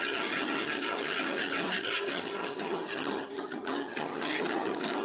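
A small wire whisk scraping round the bottom of a metal pot, stirring bubbling caramel that has just turned brown: a continuous, rapid rasping.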